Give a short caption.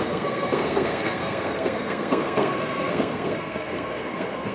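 A rake of British Rail Mark 1 passenger coaches rolls past at low speed, its wheels clacking over the rail joints over a rumble, with a steady high whine.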